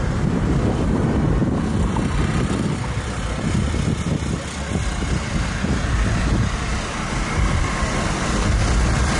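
Vehicle engine idling, a steady low rumble that grows a little louder near the end.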